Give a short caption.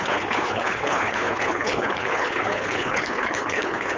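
Audience applauding steadily.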